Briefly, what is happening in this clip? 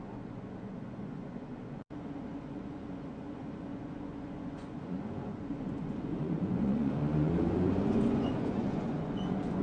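Mitsubishi Fuso Aero Midi KK-MK27HM midi bus heard from inside while driving: diesel engine and road noise.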